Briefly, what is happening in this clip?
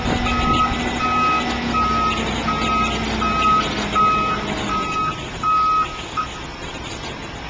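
Concrete mixer truck reversing: its back-up alarm beeps at a steady, even pace at a single high pitch over the running truck engine.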